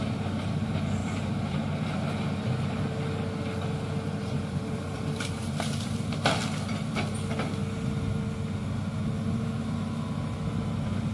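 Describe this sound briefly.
Hitachi Zaxis 210F amphibious excavator's diesel engine running steadily as the boom and bucket work, with a hydraulic whine that comes and goes.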